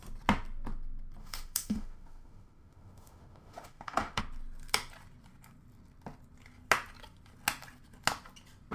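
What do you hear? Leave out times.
Cardboard hobby boxes of hockey cards handled and opened by hand: a run of sharp taps and clicks of cardboard and plastic. Several longer scraping stretches come through.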